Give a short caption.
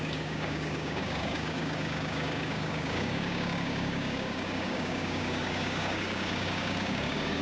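Bobcat CT2040 compact tractor's diesel engine running steadily while moving dirt, its note shifting several times as the load and throttle change.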